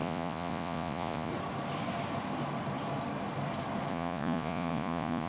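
Butter sizzling steadily in a hot nonstick frying pan, heating before raw shrimp go in, over a low steady hum.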